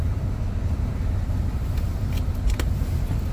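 Steady low rumble of a car heard from inside the cabin, with a few faint clicks around the middle.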